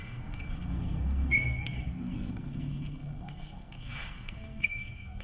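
Chalk writing on a blackboard: a run of small scratches and taps as letters are formed. Three short high squeaks of the chalk come at the start, about one and a half seconds in and near the end.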